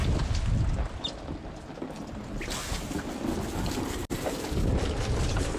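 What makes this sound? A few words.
wind, hose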